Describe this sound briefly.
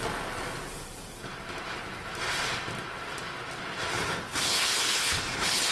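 Gas cutting torch hissing steadily as it cuts through a rusted exhaust pipe.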